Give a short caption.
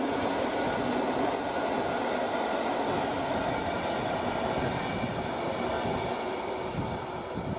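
A PKP Intercity electric locomotive and its passenger coaches passing at speed.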